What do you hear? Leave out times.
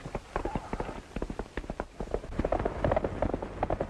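Steady hiss of an old film soundtrack.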